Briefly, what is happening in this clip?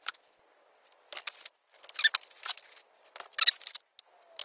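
A string of short, irregular squeaks as adhesive foam weather-stripping is pressed and rubbed along the metal door frame, with gaps between them.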